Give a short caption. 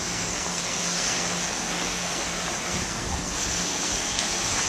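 Steady, even wash of gentle surf on a sandy beach, with no single wave standing out.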